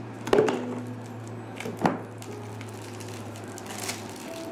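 Handling noises as a cat toy and its packaging are taken in hand: a sharp knock about half a second in and another about two seconds in, with lighter clicks and rustles, over a steady low hum.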